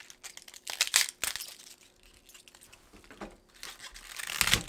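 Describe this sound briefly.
Fresh cabbage leaves being torn apart by hand, a run of crisp ripping and crunching tears.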